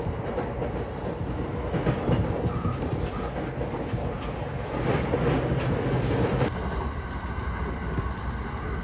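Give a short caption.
Train running on rails: a steady, loud rumble with a few scattered knocks of the wheels.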